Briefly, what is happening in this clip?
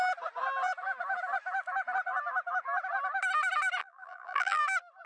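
A huge flock of geese calling overhead: a dense, unbroken chorus of overlapping honks and yelps from hundreds of birds.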